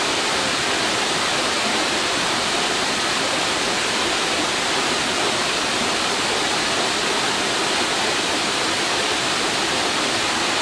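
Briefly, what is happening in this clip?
Steady rush of falling water from a waterfall, an even hiss with no breaks.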